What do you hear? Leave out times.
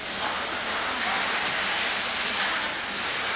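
Ice hockey game noise in an arena: skates on the ice, clatter of sticks and puck, and voices of players and spectators.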